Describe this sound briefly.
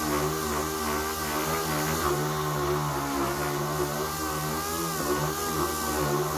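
Air-powered random-orbital sander running against a metal bus panel, sanding down dried body filler. It makes a steady whine whose pitch wavers as the pad is pushed and moved over the surface.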